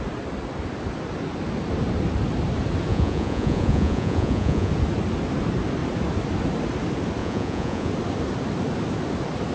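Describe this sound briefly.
Ocean surf breaking and washing up a sandy beach.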